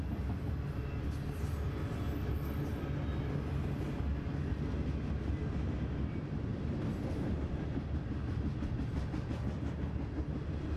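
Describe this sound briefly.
BNSF freight train's cars rolling past at close range.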